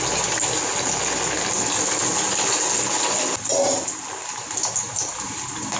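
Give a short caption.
Maggi noodle balls deep-frying in hot oil in an iron kadai: a steady, even sizzling hiss.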